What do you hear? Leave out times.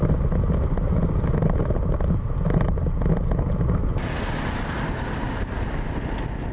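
Steady wind rumble and engine noise picked up by a camera on a moving motorcycle, heaviest in the low end.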